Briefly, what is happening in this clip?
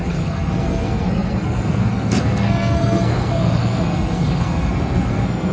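Large tracked excavator's diesel engine running as the machine travels, with metal squealing from its steel tracks.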